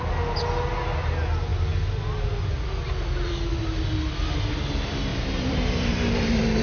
Scarborough District, UK - Motorcycle Road Racing 2016 ... Gold Cup ...
Sidecar practice ... Mere Hairpin ... Oliver's Mount ... Scarborough ... open lavalier mics clipped to baseball cap ...